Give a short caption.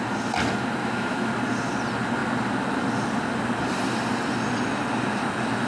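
JR Kyushu 813 series electric train standing at the platform, its onboard equipment humming steadily.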